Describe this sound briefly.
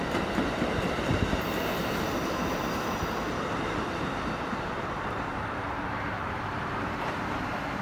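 Amtrak passenger train passing close by: a heavy rumble.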